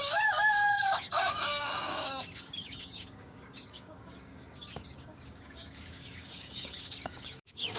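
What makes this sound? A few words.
rooster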